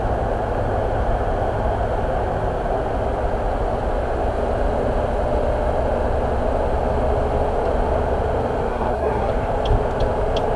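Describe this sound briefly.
A car driving along a road, giving a steady rumble of road and engine noise.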